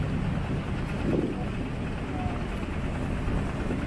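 Steady low rumble of boat engines running as the rafted boats motor forward, with a faint brief swell just over a second in.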